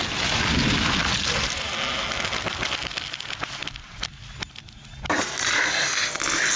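A large dead ash tree coming down: a heavy thud about half a second in, then wood cracking and debris crackling down, fading away. A different, louder rustling noise starts abruptly near the end.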